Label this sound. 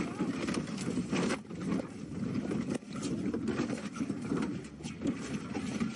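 vehicle engine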